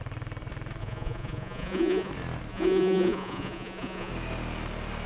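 Small scooter engine idling with a fast, even pulse through a muffler that has had a hole drilled straight through its internal chamber. The throttle is blipped twice, about one and a half and two and a half seconds in, each time rising in pitch and falling back to idle.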